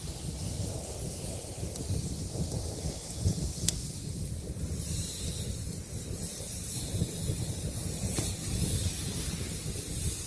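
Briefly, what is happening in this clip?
Steady outdoor ambience.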